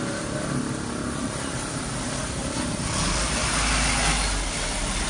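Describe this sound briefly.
Road traffic: the engines of passing trucks, vans and motorcycles over a steady rumble.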